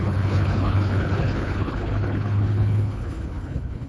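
A motor running steadily with a low hum, stopping about three seconds in.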